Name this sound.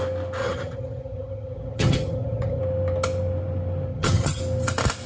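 welder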